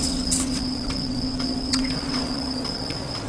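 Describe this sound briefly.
Crickets chirping steadily in a night-time background.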